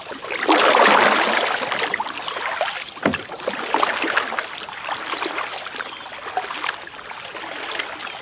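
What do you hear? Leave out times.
Kayak paddles splashing in water.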